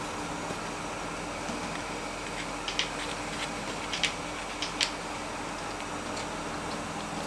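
Small scissors snipping open a leathery ball python egg: a handful of faint short clicks between about two and a half and four and a half seconds in, over a steady low room hum.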